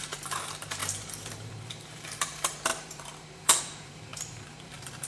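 Crumpled aluminium foil crinkling and crackling as hands squeeze and bend it: irregular short crackles, with one sharper, louder crack about three and a half seconds in.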